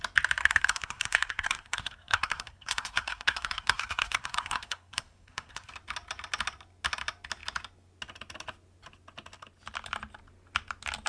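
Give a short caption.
Keychron K2 mechanical keyboard being typed on in fast, continuous bursts of key clicks with short pauses.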